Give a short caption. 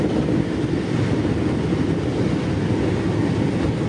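Steady rolling noise of an n-Wagen passenger coach running on the rails behind a class 185 electric locomotive, heard from aboard the moving train.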